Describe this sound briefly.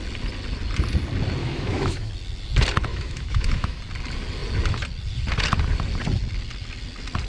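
Mountain bike riding fast down a dirt trail, picked up by a GoPro on the rider: a steady rush of wind on the microphone and tyre noise on dirt, broken by frequent knocks and rattles from the bike over bumps.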